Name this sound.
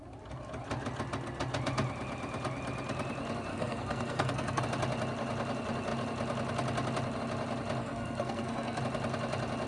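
sewing machine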